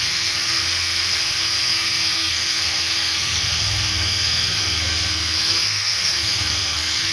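Makita cordless drill boring a pilot hole into a softwood stud, running at a steady speed with an even motor whine over the noise of the bit cutting the wood.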